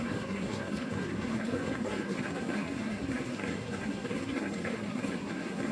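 Mustard oil expeller machine running with a steady, even drone.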